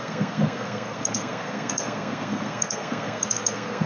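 Computer mouse clicking in four quick groups, each a double or triple tick, as the corners of a new polygon are placed on a map.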